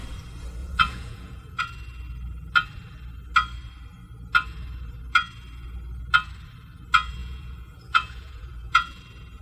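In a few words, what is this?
clock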